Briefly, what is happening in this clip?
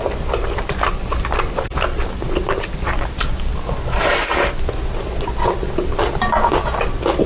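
Close-miked mouth sounds of a person chewing japchae, Korean stir-fried glass noodles with vegetables and beef: a steady stream of small wet clicks and smacks.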